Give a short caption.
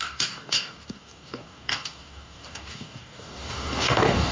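Metal pump parts clinking and knocking against each other as they are handled and fitted together.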